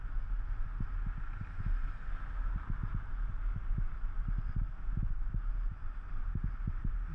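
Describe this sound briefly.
Wind buffeting the microphone of a camera on a moving bicycle, a loud low rumble with irregular thumps, over steady road noise.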